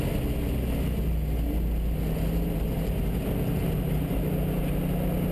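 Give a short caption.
1967 Shelby GT350's 289 V8 running hard under load at track speed, heard from inside the cabin. The engine note holds steady, with two brief dips in pitch.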